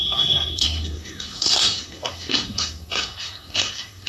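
Close-up chewing and crunching of a mouthful of rice and curry eaten by hand, a run of irregular wet clicks with one louder crunch about one and a half seconds in.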